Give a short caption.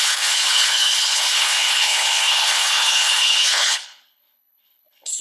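Bandsaw cutting through a piece of heavy-wall steel tubing.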